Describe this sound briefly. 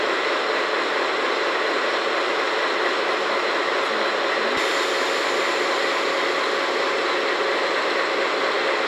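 JR West DD51 diesel-hydraulic locomotive standing and idling its twin V12 diesel engines.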